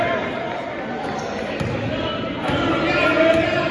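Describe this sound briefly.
Basketball game in a gym.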